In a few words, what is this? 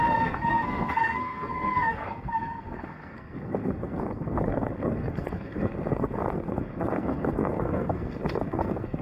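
mountain bike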